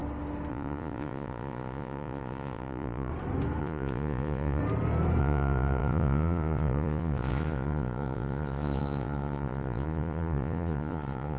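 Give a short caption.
Cummins ISL 9.8 diesel and Allison B500R six-speed automatic of a 2011 New Flyer D60LFR articulated bus, heard from inside the cabin while driving.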